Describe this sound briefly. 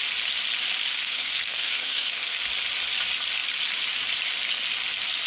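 Spice-coated red snapper fillets frying in hot butter in a pan over medium-high heat, giving a steady sizzle and crackle.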